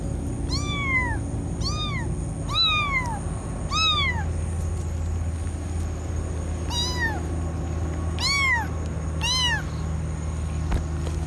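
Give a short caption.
Kitten meowing repeatedly, about nine short meows that each rise and fall in pitch.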